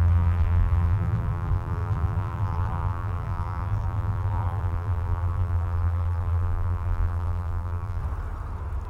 Weimar, Deutschland - suedpunkt
SeaM (Studio fuer elektroakustische Musik) klangorte - suedPunkt
Weimar, Germany, 23 April 2012